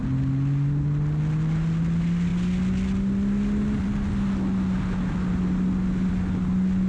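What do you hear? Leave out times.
Motorcycle engine heard from the rider's seat, pulling up through the revs and dropping in pitch at several gear changes, with stretches of steady cruising. A steady rush of wind runs underneath.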